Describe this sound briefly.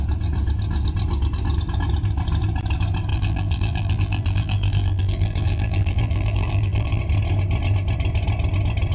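The freshly rebuilt engine of a 1984 Chevrolet Camaro idling steadily with a low exhaust rumble.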